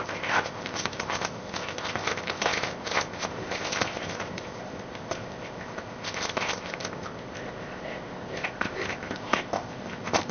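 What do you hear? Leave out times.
Welsh corgis panting and licking up okara, mixed with a plastic bag of okara crinkling in a hand: irregular small clicks, smacks and rustles.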